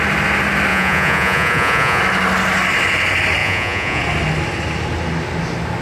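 Military convoy vehicles, Humvees and trucks, driving past on a wet street: steady engine noise with tyre hiss on the wet road.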